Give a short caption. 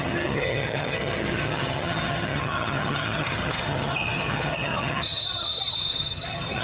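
Basketball game in a large gym: the ball bouncing on the hardwood court and players' voices calling, all echoing in the hall.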